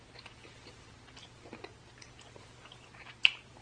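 Close-miked chewing of a mouthful of food, soft wet mouth clicks, with one sharp, loud click about three and a half seconds in.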